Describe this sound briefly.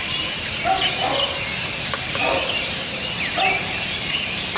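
Outdoor ambience of birds chirping.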